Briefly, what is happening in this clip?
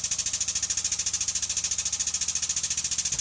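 Powered hydraulic workshop press running under load as its ram pushes a sleeve onto the inner race of a front hub bearing, a loud steady mechanical chatter.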